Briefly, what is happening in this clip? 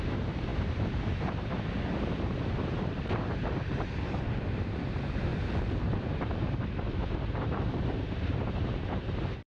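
Wind buffeting the camera's microphone on a Honda Vision 50cc moped scooter riding along a country road, a dense, fluttering rush with the vehicle's running noise underneath.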